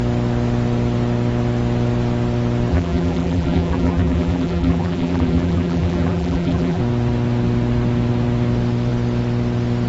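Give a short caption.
Steady electrical mains hum, a low buzz with a stack of higher overtones over faint hiss, unchanging throughout.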